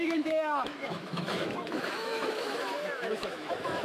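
A loud shout at the start, then a steady babble of several people's voices talking and calling.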